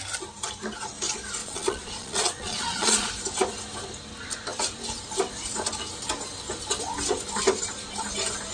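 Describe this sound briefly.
A ladle stirring a thin milk mixture in an aluminium saucepan, with irregular light scrapes and taps against the bottom and sides of the pan.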